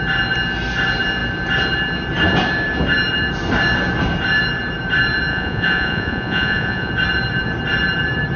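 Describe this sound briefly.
GO Transit bilevel commuter train pulling out and rolling past.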